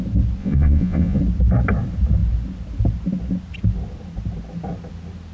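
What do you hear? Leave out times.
Low, irregular bumping and knocking of water and gear against a plastic fishing kayak's hull as a fish is netted and landed.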